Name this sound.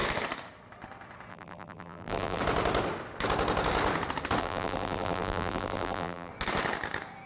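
machine gun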